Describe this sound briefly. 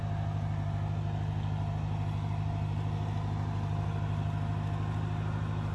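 Kubota DC70 combine harvester's diesel engine running steadily at constant speed, an even low drone that holds throughout.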